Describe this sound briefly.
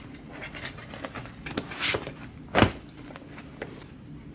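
Study things being handled and set down on a desk: soft rustling and scraping broken by clicks and knocks.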